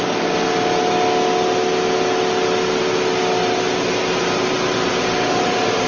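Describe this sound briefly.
Ice plant machinery running: a loud, steady mechanical drone with several steady whining tones over it.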